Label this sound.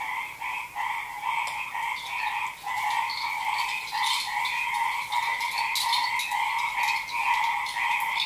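frog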